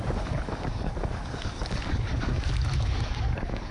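Heavy wind buffeting the GoPro's microphone on a fast sled descent, over the scrape of the sled's runners on packed snow, with scattered small clicks and knocks.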